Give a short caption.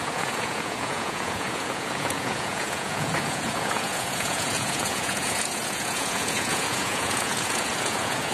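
Heavy rain falling on a flooded street.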